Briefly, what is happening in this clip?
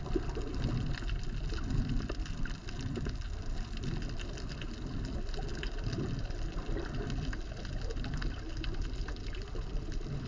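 Muffled rushing and sloshing of water heard from underwater.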